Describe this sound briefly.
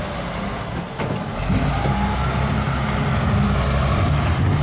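Caterpillar wheel loader's diesel engine running under load while it pushes and scoops earth with its grapple bucket. The engine note rises and falls.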